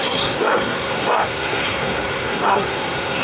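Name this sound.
animal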